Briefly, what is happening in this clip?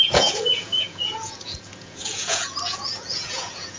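Dry sand-cement chunks with small stones crushed and crumbled by hand: irregular gritty crunches.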